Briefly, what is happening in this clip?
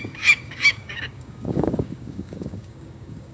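Peregrine falcon chick calling while it is handled for banding.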